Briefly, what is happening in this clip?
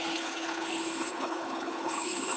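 Metal lathe running with a steady hum while the tool takes short cuts across a spinning aluminium pulley, shaping its crowned flat-belt surface.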